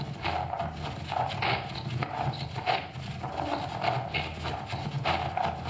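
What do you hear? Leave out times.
A live experimental sound performance: a dense, continuous scraping and rasping texture over a steady hum, with no clear beat.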